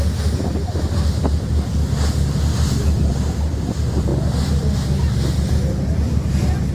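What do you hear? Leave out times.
Speedboat underway at cruising speed: its engines give a steady low drone, with wind buffeting the microphone and water rushing past the hull.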